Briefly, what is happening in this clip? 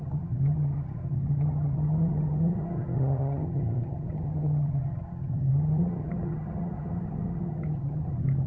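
BMW E46 330's straight-six engine heard from inside the cabin, revving up and down over and over as the car is drifted.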